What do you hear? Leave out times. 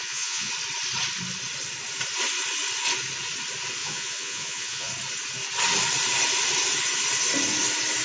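Grated tomato sizzling as it fries with onion, garlic and carrot in a stainless steel pot while being stirred.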